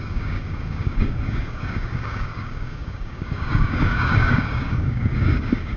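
Wind buffeting the microphone in a low rumble, with skis scraping and hissing over packed snow; a louder scrape swells a little under four seconds in.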